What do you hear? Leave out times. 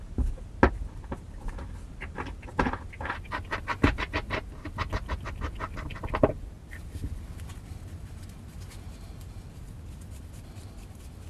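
Small metal parts of a hand drill clicking as gloved hands fit them together: a few separate clicks.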